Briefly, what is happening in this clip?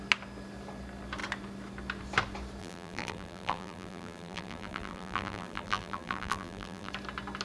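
Scattered light clicks and taps of plastic model-kit parts being handled and pressed together.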